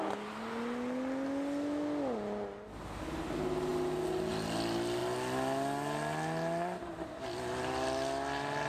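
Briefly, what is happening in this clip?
Several cars accelerating one after another, their engine notes climbing in pitch and dropping sharply at each upshift, with two or more engines often heard at once.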